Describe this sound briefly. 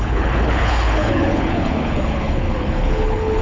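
Garbage truck running.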